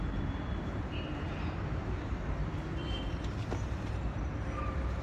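Steady low rumble and hiss of distant city traffic, with a few faint, brief high tones in it.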